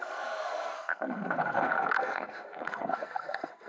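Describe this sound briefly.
A scuba diver breathing through a regulator, heard underwater.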